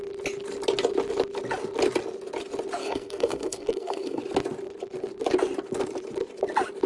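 Rubber door seal of a Miele washing machine being pressed and worked by hand onto the drum opening, with irregular rubbing, squeaks and small clicks. A steady faint hum runs underneath.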